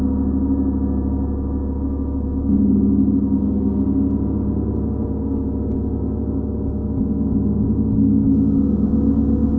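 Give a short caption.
32-inch Paiste Symphonic gong ringing continuously, a dense wash of many sustained overtones.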